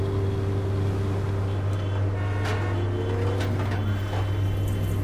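A low steady hum, with a few sharp clicks of an aluminium beer can being handled in the second half; near the end, beer begins to splash out of the tipped can.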